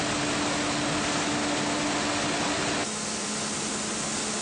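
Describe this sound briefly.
Industrial laundry machinery running: a steady, loud mechanical noise with a constant hum.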